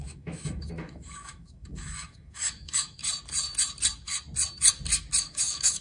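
Threaded adapter ring being screwed by hand onto the front of a cooled astronomy camera: soft handling and rubbing at first, then a quick run of short rasping clicks, about four a second, as the threads are turned in repeated twists.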